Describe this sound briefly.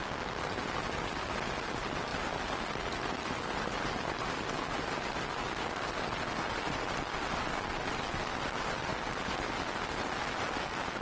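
Steady rain falling on a clear plastic umbrella canopy.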